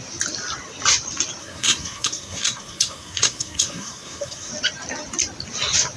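A person eating rice and potato curry by hand: faint, irregular short wet chewing and lip-smacking clicks.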